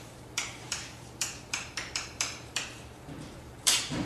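Chalk writing on a blackboard: a quick, uneven series of short taps and scrapes as symbols are written, with a louder knock just before the end, over a low steady room hum.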